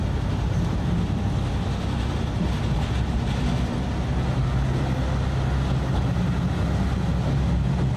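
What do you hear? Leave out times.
Inside a KiHa 38/KiHa 37 diesel railcar on the move: a steady low drone from the running diesel engine under a continuous rumble of wheels on rail.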